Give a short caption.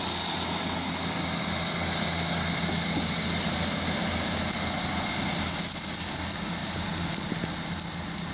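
TransPennine Express diesel multiple unit's underfloor diesel engines running as the train pulls away.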